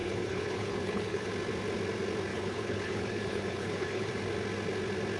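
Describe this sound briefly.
Steady mechanical hum, like a running motor or fan, unchanging throughout.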